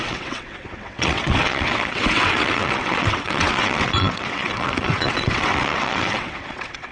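Crumpled newspaper packing rustling and crinkling as a gloved hand digs through a cardboard box of old glass bottles, with a sharp glass clink about three and a half seconds in and a lighter tink a second later.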